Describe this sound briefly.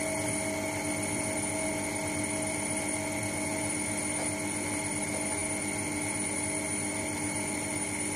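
Sherline lathe driven by a windshield wiper motor, running steadily with a constant whine while the tool cuts a copper-coloured rod.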